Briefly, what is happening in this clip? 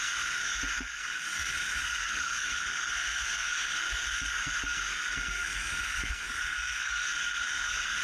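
Snowboard sliding and scraping over packed snow in a continuous loud rush, with an uneven low rumble underneath, heard through a board-mounted or body-worn action camera.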